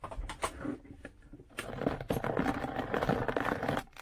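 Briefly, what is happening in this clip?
Manual coffee grinder being handled and cranked: scattered clicks and knocks of coffee beans and the grinder's metal and plastic parts.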